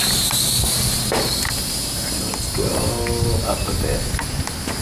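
Small quadcopter drone's propellers whining high and steady overhead, fading over the first couple of seconds as the drone climbs away. Scattered light clicks and a brief faint voice come about three seconds in.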